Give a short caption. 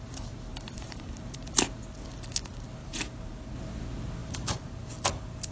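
Floam slime, packed with small foam beads, being squeezed, stretched and poked with fingers: irregular sharp crackles and pops from the beads.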